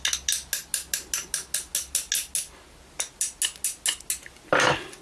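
Quick, light metallic taps of a small hammer on the seized sliding jaw of a Bahco model 31 adjustable wrench, about six clicks a second, thinning out after about two and a half seconds. Near the end there is one louder, longer scraping clatter as the jaw works free.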